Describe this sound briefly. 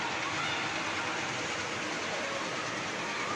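Loud, steady din of an indoor amusement centre: ride machinery and background crowd noise blended into a dense wash.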